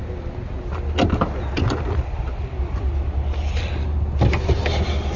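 Door window of a 1971 Chevrolet Caprice sedan being rolled down, the glass moving in its channel under a low steady hum, with a few sharp clicks.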